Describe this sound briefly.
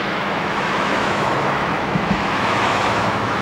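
LSWR M7 0-4-4 tank locomotive No. 30053 working steam as it pulls away, its exhaust a dense, loud rush that swells a few times.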